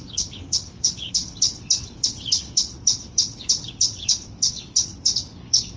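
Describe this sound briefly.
Eastern chipmunk giving its repeated alarm chip call.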